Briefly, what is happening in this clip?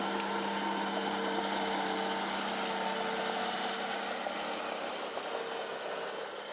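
Small crawler bulldozer's diesel engine running as the machine pushes soil with its blade.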